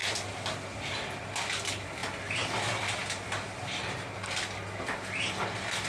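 Full-automatic double-die paper plate making machine running: a steady electric hum under repeated clacks and knocks as its two dies press out plates.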